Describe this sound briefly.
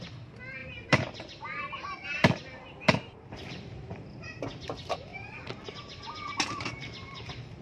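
Birds chirping steadily.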